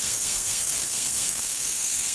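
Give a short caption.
Sandblaster blasting abrasive grit onto a rusty sheet-steel grille panel to strip the rust: a loud, steady hiss of air and grit.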